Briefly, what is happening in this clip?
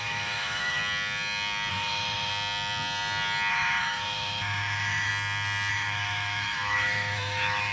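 Electric hair clippers running steadily with an even motor hum.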